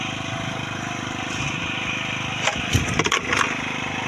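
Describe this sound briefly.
An engine idling steadily.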